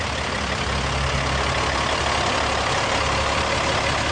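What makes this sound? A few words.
diesel engine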